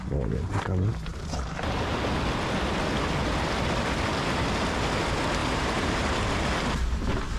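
A shallow, rocky stream running: a steady rush of water that comes in suddenly about two seconds in and stops just as suddenly about a second before the end.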